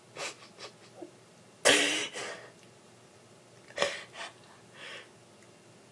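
A dog breathing hard through its nose in short bursts, a few quick sniffs with one loud snort about two seconds in, its nose pressed against its own paw.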